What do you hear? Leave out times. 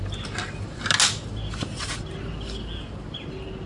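Break-barrel 5.5 mm spring-piston air rifle being cocked and readied.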